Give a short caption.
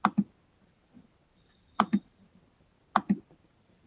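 Computer mouse clicking.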